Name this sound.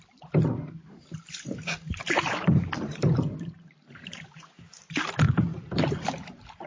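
canoe paddle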